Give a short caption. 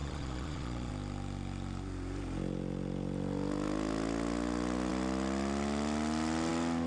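BMW R1250GS's boxer-twin engine under way.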